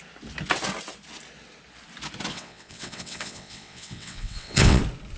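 A door being opened to let a dog in, with a few scuffles and knocks as the dog comes through, then the door shut with a loud thud near the end.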